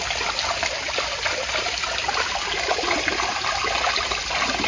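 Garden pond waterfall splashing and trickling steadily into the pond.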